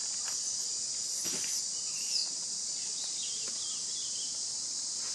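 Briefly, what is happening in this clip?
Steady high-pitched drone of an insect chorus, with a few faint sharp clicks.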